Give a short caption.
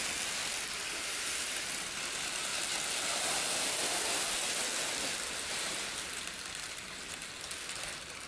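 Crumpled plastic sheeting crinkling and rustling as a body moves in it, a dense crackle that swells and fades.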